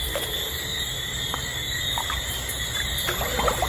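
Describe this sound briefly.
Water sloshing and trickling around someone moving through a river, over a steady high chirring of night insects, with a few faint clicks.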